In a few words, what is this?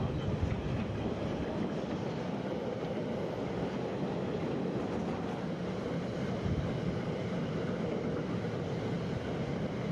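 freight train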